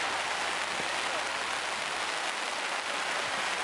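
Heavy rain pouring down steadily, a downpour.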